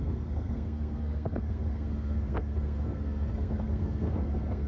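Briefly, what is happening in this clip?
1951 MG TD's 1250 cc XPAG four-cylinder engine running at road speed, with wind noise on the microphone.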